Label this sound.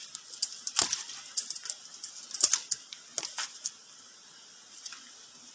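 footsteps on leaves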